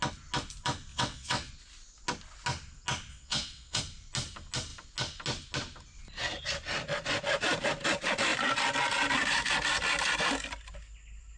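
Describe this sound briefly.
Hammer striking bamboo poles.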